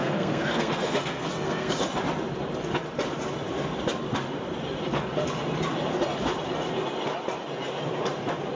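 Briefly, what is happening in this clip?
A vintage tram running along its street track, heard from on board: a steady rumble of wheels on the rails with a few brief sharper clatters.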